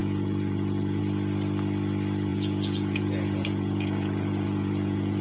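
Hot-air rework gun blowing on the charging connector of a tablet's circuit board to melt its solder and lift it off, its fan giving a steady hum. A few faint light ticks come about two and a half to three and a half seconds in.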